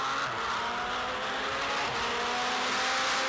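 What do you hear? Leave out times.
Ferrari 488 GTB's twin-turbo V8 with a Capristo sports exhaust, accelerating hard toward the listener and passing by. The engine note climbs steadily.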